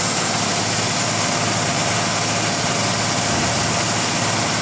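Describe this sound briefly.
Morbark 40/36 whole-tree chipper running steadily with nothing being fed: the drone of its large diesel engine and the rush of its spinning chipper drum, holding an even pitch and level throughout.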